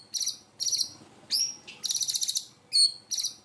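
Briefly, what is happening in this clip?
White-rumped shama (murai batu) singing in rapid volleys of loud, sharp, high notes, many ending in a quick downward slur.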